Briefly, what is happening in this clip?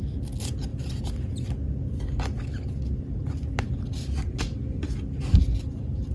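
Baseball cards being slid off the top of a handheld stack one after another, giving irregular soft flicks and swishes of card stock rubbing on card stock.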